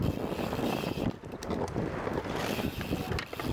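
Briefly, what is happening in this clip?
BMX bikes riding on concrete: tyres rolling, with several sharp clanks and thuds as the bikes land and hit a wooden box.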